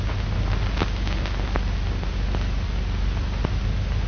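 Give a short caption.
Steady hiss and low hum of an old film soundtrack.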